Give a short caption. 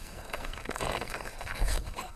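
Wind buffeting the microphone over small waves lapping at the loch's edge.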